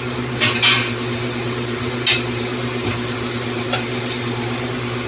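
Pot of pork broth boiling on the stove under a steady low hum, with a few light clicks and clinks of a metal ladle against the pot as the broth is dipped for tasting; the sharpest clink comes about two seconds in.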